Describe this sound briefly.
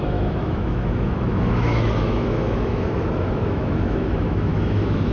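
Continuous low rumble of wind and road noise on a bike-carried action camera riding in city traffic.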